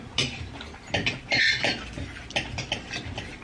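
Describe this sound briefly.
Metal knife and forks clinking and scraping against a ceramic plate of spaghetti while eating, in irregular sharp clinks.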